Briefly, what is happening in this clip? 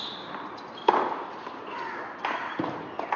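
Tennis ball struck back and forth by rackets on a hard court.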